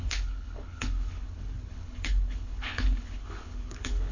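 About six sharp clicks or taps at irregular intervals, over a low steady hum.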